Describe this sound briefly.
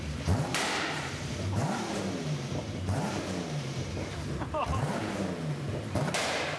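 Car engine held at high revs with rear tyres squealing during a burnout.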